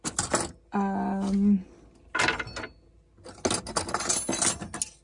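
Metal cutlery and camping utensils clinking and jangling together as they are rummaged through and picked up, in several short bursts.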